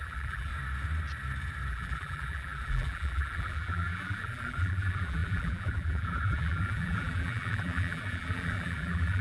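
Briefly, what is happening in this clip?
Ski-Doo snowmobile engine running, its pitch rising and falling, with a steady hiss as the sled skims across river water.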